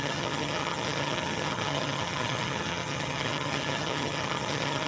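Small engine of a walk-behind construction machine running steadily at one speed: a strong low hum with a rough, noisy rattle over it.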